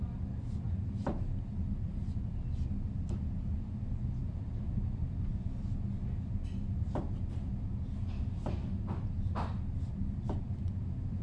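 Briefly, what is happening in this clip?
Long kitchen knife cutting through peeled squash and knocking down onto a plastic cutting board.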